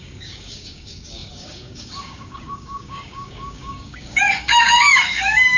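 A rooster crows once, loud and harsh, for under two seconds starting about four seconds in. Before it comes a quieter run of about eight short, evenly spaced bird calls.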